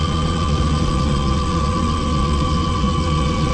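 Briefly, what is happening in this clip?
Helicopter's turbine engine and rotor running steadily: a constant whine of several steady tones over a loud, even rush.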